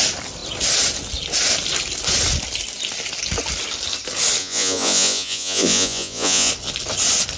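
Stiff-bristled push broom scrubbing wet plastic slatted coop floor panels, in regular back-and-forth strokes about one and a half per second, with a short pause around the middle.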